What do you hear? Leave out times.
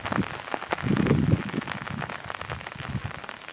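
Light rain.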